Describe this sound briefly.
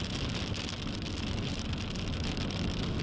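Rain falling on a moving car's windshield and roof, heard from inside the cabin over steady road and engine noise.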